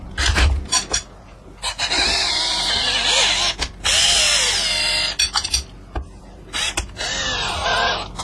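Cordless drill driving a tap into thin aluminium tubing to cut threads, run in three short spells with the motor speed rising and falling under the trigger. A few clicks near the start as the drill's chuck is handled, and more clicks near the end.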